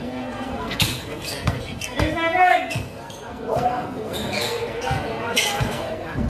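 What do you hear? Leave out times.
Basketball dribbled on a hard court, irregular bounces echoing in a large hall, with players and spectators shouting over it.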